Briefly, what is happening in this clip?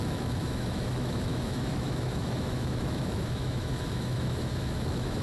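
RC SR22 trainer model plane in flight, its motor and propeller running loud and steady with a continuous drone and high whine, heard close up from a camera mounted on the airframe over a rush of air noise.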